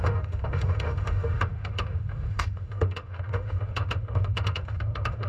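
Steady low engine rumble from racing engines idling, with frequent sharp clicks and knocks on top.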